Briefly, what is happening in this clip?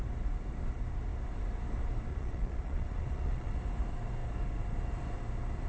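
Yamaha Fazer motorcycle being ridden at a steady speed: a constant rumble of engine and wind noise, with no change in speed.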